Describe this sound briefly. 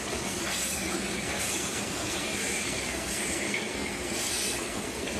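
Norfolk Southern freight train's loaded hopper cars rolling past slowly, steel wheels running and clacking over the rails in a steady rumble. A few short high-pitched wheel squeals cut through now and then.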